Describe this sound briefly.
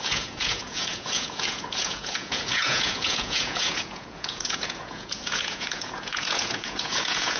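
Fork stirring and mashing a butter, sugar and egg mixture in a glass bowl: a rapid, irregular run of scrapes and clicks against the glass.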